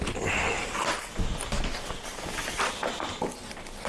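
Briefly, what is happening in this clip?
A large cardboard shipping box being handled and opened: irregular knocks and scrapes of cardboard, with rustling and tearing of the packaging.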